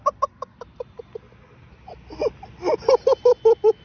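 High-pitched laughter in quick rhythmic bursts, about six or seven a second. It trails off in the first second and a half and breaks out again about three seconds in.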